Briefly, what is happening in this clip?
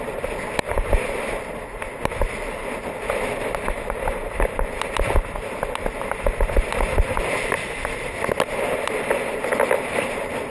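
Wind rushing over a bike-mounted camera, with tyre noise from a road bike descending on tarmac.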